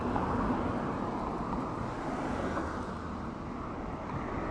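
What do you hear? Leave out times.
Street traffic heard from a moving bicycle: cars going by over a continuous rushing road noise that swells and fades.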